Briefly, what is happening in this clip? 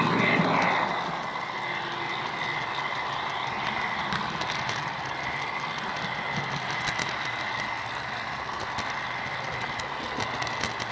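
Running noise of an OO gauge model train heard from on board: wheels rolling over the track with scattered clicks and a steady high whine.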